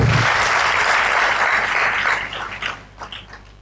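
Congregation applauding, dying away over about three seconds.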